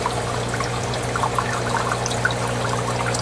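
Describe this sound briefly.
Aquarium water trickling and splashing steadily, with the constant low hum of the tank's pump underneath.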